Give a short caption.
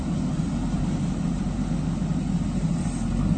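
JCB 3DX backhoe loader's diesel engine running steadily while its backhoe arm digs soil.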